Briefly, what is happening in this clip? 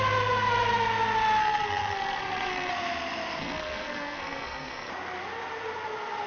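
Fire engine siren on a call, over the truck's engine rumble.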